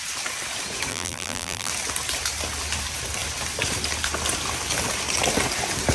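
Rain falling, a steady patter with many small drop ticks that grow thicker near the end.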